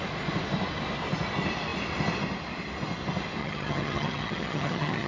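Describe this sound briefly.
A long container freight train passing at speed: continuous rumble and clatter of its wagon wheels on the rails.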